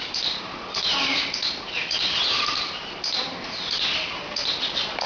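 Blue-and-gold macaw making a run of short chirps that fall in pitch, mixed with sharp clicks, with a quick cluster of clicks near the end.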